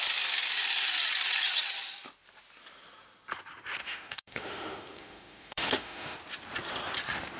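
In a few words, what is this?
power tool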